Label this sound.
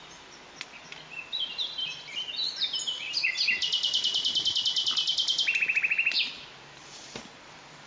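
songbird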